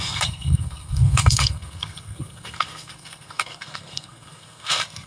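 Scattered sharp clicks and taps from handling the fishing rod and line while a hooked climbing perch is played and swung in, with a cluster of clicks about a second in and a low handling rumble that fades soon after. A short hiss-like rustle comes near the end.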